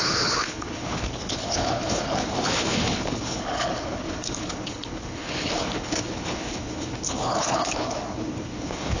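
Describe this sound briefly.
Crimping pliers clicking and wires rustling as a ring terminal is worked onto a cable end.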